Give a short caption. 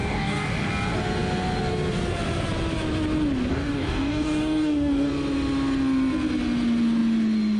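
Suzuki GSX-R1000 inline-four engine at high revs on a track lap, with heavy wind rush.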